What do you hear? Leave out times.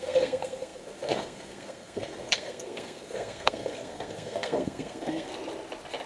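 Footsteps on a floor littered with rubble and plaster debris: irregular small crunches, clicks and scrapes as loose fragments shift underfoot.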